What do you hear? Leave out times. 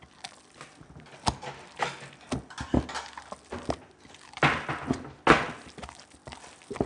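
Very wet, freshly oiled sourdough dough being stretched and folded by hand in a glass bowl: irregular wet squelches and slaps with small knocks.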